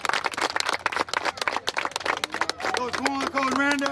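A group of people clapping, a quick irregular run of hand claps, with voices calling out over it near the end.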